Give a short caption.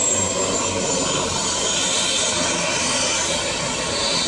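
Medevac helicopter's turbine engines and rotor running steadily, with a thin high turbine whine over a dense rushing noise.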